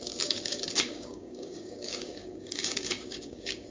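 Kitchen scissors snipping through a bunch of fresh lettuce leaves: a run of short, crisp cuts with brief pauses between them.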